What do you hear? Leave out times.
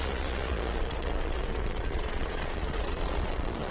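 Lambretta scooter on the move: its two-stroke single-cylinder engine running steadily under heavy wind rush on the camera microphone, which drowns out most of the engine's detail.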